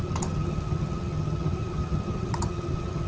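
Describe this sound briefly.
Computer mouse clicking.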